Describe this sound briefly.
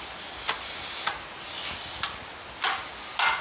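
Hard plastic toy parts clicking and knocking as a Schleich Skull Trap playset is handled, its plastic dinosaur skull being fitted onto its green base. The knocks are scattered and irregular.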